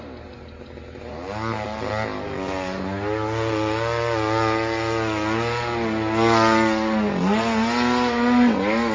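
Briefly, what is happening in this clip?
Radio-controlled aerobatic model airplane's motor and propeller running overhead, the pitch rising and falling with throttle and manoeuvres.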